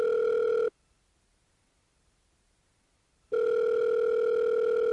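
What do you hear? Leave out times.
Telephone ringing tone of an outgoing call heard on the caller's line.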